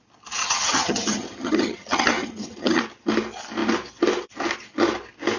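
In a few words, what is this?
ice chewing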